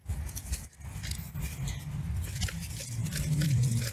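Loppers crunching into the dense, fibrous root ball of a cat palm: a run of small crackles and snaps as the blades work against the thick roots and meet resistance. A low rumble builds near the end.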